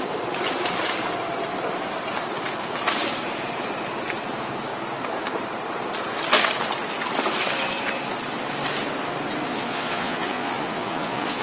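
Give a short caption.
Steady outdoor background hiss with scattered rustles and sharp clicks.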